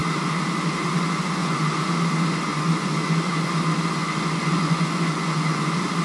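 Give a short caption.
Steady mechanical hum of a running kitchen appliance motor or fan.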